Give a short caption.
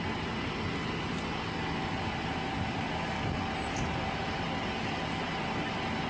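Fire engine's diesel engine running steadily as the rig moves off slowly.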